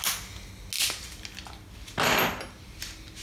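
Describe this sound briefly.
Handling noises.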